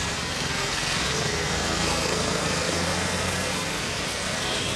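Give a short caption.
Road traffic on a rain-wet street: cars and auto-rickshaws passing with their engines running over a steady hiss.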